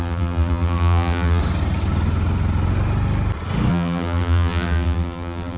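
Motorbike engine running steadily while riding on a rough dirt road, a low hum with a rushing noise over it. It breaks off briefly about three seconds in, then goes on slightly quieter.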